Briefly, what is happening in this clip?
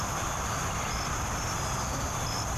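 Insects chirping at dusk.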